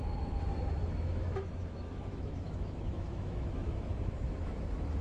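Diesel engine of a Hino 500 fuel tanker truck running as the truck comes round a bend toward the camera, a deep steady rumble, with road traffic behind it.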